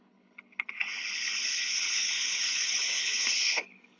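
A hit taken on a box-mod vape: a couple of faint clicks, then a steady airy hiss of nearly three seconds that cuts off sharply.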